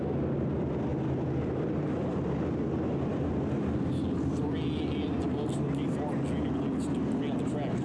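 A field of dirt late model race cars racing, their V8 engines blending into one loud, steady drone.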